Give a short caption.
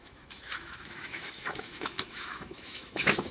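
Sheets of patterned card-making paper rustling and sliding as they are turned over and drawn from a cardboard box.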